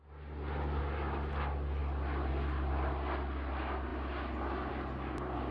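Lockheed C-130 Hercules flying low past, its four turboprop engines and propellers running with a steady deep hum and a rougher noise above that wavers. The sound fades in over the first second.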